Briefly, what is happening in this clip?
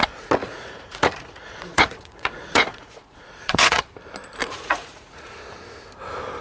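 Hatchet chopping branch wood on a stump.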